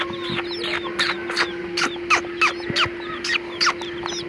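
Chicks peeping, a quick run of short falling cheeps several a second, over a steady low hum; a short loud rustling noise near the end.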